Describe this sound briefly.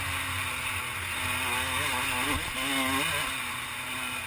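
Dirt bike engine revving up and down as the rider accelerates, shifts and backs off, with wind rushing over a helmet-mounted microphone.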